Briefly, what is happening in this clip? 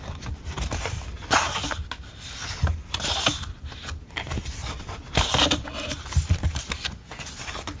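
Sheets of printed memo paper being handled and flipped through: repeated irregular rustles and slides of paper against paper, with light taps of the stack on the table.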